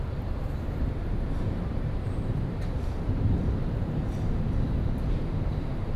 碧潭路, Xindian Dist., New Taipei City - Next to the restaurant
Next to the restaurant, Sound of thunder, traffic sound